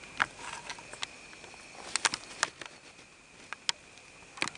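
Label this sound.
gun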